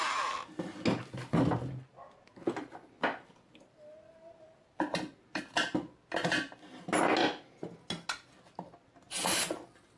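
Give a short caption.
Cordless drill drilling into a stripped screw in an aluminium pressure cooker's handle with a bit thinner than the screw.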